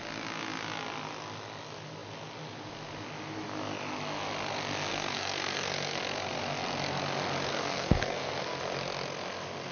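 A field of racing champ karts running around the oval, many engines at full throttle blending into one drone that grows louder as the pack comes past and then eases off. A short knock about eight seconds in.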